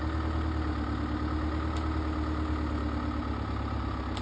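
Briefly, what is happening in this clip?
A loading vehicle's engine runs steadily and rises under load.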